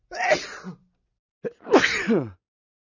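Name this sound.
sneeze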